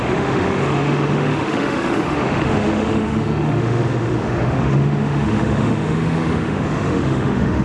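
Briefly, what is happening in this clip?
Motor vehicle running in slow traffic, heard from the open back of the vehicle: a loud, steady mix of engine hum and road and wind noise. The engine tone shifts in pitch a few times.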